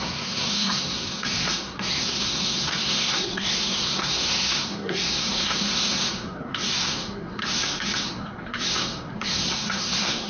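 Adventure Force Stunt Runner miniature RC stunt car's electric motors whirring and its wheels rushing over tile in spurts, cutting out several times as the throttle is let off, with small ticks. Its 2.4-volt battery is running down.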